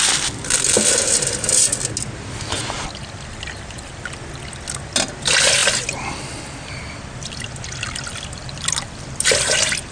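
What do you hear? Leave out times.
Liquid poured from a metal flask into a small cooking pot, in a few separate pours.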